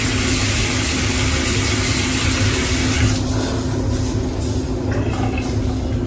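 Water running steadily from a tap, shutting off about three seconds in; a steady low hum continues underneath.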